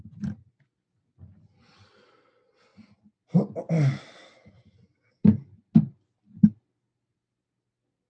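A man sighs audibly, a breathy exhale about three and a half seconds in, followed by three short clicks about half a second apart.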